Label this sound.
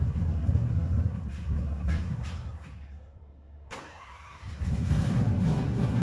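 small engine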